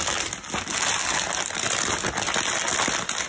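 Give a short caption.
Clear plastic packaging crinkling irregularly as hands handle and work at a shrink-wrapped tray of diamond painting drills.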